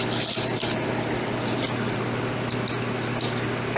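A trading card being slid into a clear plastic sleeve and handled. There are a few short scraping rustles in the first second, then scattered light clicks and taps of card and plastic.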